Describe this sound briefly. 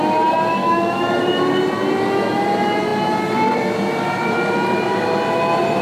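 JR Kyushu 305 series electric train pulling away from a stop, heard inside the motor car: the inverter and traction motors whine in several tones that rise steadily in pitch together as the train accelerates, over the low rumble of the running gear.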